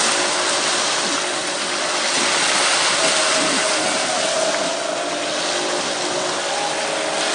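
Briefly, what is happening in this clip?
Waves washing onto a sandy beach, with a steady hum of a boat engine underneath.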